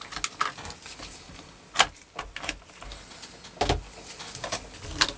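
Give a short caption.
Scattered plastic clicks and knocks as gloved hands handle a clear plastic parts box and a small screwdriver on a laptop.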